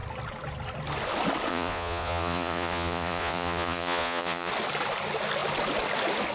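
Propeller wash from an ePropulsion Spirit 1.0 Plus electric outboard pushing a dinghy: water rushing and churning in the wake. It starts abruptly about a second in, after a low steady hum.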